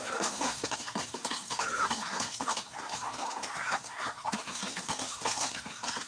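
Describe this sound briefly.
A flock of chickens clucking and calling as they crowd in at feeding, with many short ticks and taps throughout.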